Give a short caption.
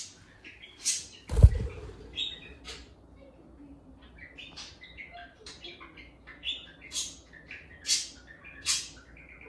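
Budgerigar chirping.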